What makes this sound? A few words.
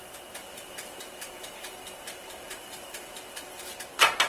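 griddle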